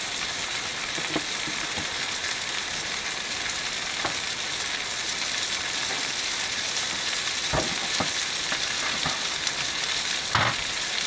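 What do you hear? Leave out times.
Flour-dredged mushrooms frying in butter in an electric skillet.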